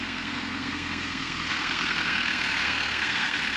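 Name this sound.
tractor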